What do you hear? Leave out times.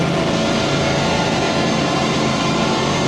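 Fimi X8 Mini quadcopter's propellers whirring steadily as it hovers and descends for a precision landing, a continuous hum made of several steady pitches over a rushing haze.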